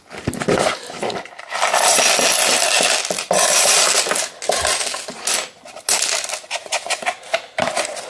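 Loose LEGO pieces tipped out of their container and clattering onto a wooden floor: a dense rattle of small plastic bricks in the middle, with scattered clicks and taps before and after as the container is opened and shaken out.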